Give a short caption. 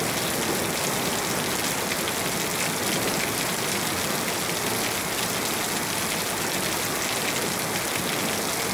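Rain falling steadily, an even hiss that does not let up.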